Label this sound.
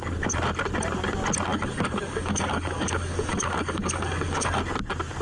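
footsteps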